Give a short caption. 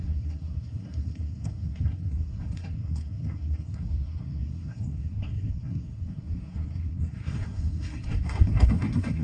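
Wind rumbling on the microphone, with scattered knocks and clicks from fishing gear and the plastic kayak being handled.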